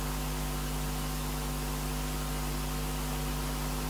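Steady electrical hum over even hiss, unchanging throughout: the buzz of mains interference in the recording.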